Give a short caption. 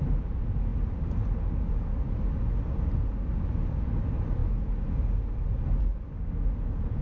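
Steady low rumble of a car driving at speed on concrete road, heard from inside the cabin: tyre and road noise with the engine underneath.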